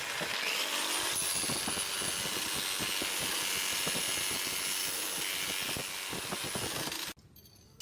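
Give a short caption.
Electric angle grinder with a sanding disc grinding the edge of a leaf-spring steel axe head: a steady high motor whine over the hiss of the disc on the steel.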